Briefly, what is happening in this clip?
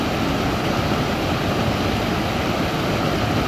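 Small stream cascading over rock ledges, its water rushing and splashing in a steady, unbroken noise.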